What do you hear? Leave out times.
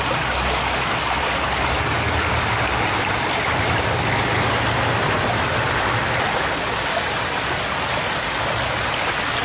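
Steady rushing forest ambience with no distinct events.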